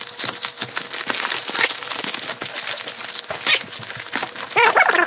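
Plastic bubble-padded mailer crinkling and tearing as it is pulled open by hand, a dense run of small crackles, with a brief voice near the end.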